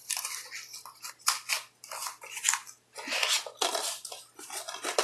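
A plastic DVD case and its paper insert being handled and closed: irregular sharp clicks and taps from the case, with a longer rustle a little after two and a half seconds in.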